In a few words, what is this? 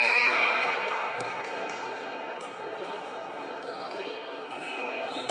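volleyball game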